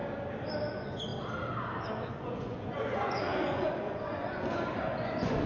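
Rubber dodgeballs bouncing and smacking on a hardwood gym floor, with short high sneaker squeaks and players shouting, all echoing in a large gym hall.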